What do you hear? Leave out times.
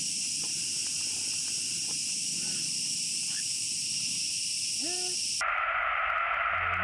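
Night-time ambience: a steady high insect-like chorus with a few faint short hooting calls that rise and fall.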